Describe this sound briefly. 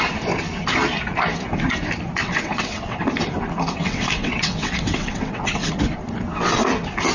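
Close-miked chewing and lip-smacking of a person eating fatty red-braised pork knuckle: irregular wet smacks and clicks, some much louder than others.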